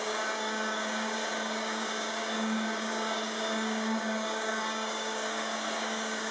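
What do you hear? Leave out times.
Electric random-orbit palm sander running steadily, with small swells in level as it is worked over the panel, wet-sanding a polyurethane finish with 500-grit wet/dry paper and paint thinner to cut it down to a satin sheen.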